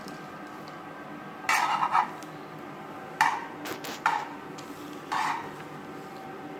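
Several brief scraping and clattering handling noises, four short bursts over a faint steady hum, as food and utensils are moved about.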